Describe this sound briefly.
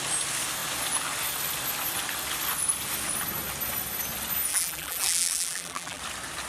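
Heavy diesel engine of a MAN TGS 40.400 truck running as the truck drives past and away, mixed with other road traffic.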